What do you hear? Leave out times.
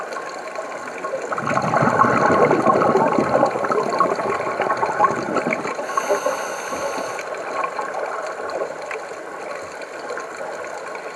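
Scuba diver's regulator breathing underwater.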